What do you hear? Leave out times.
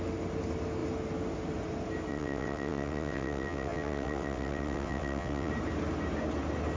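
ScotRail HST running slowly through the station: the Class 43 power car's diesel engine gives a steady low drone with a whine over it, growing louder as the power car draws close.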